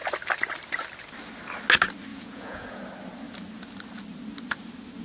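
Dry reed stems rustling and a spinning rod and reel being handled, with a sharp click about two seconds in. A steady low hum sets in partway through.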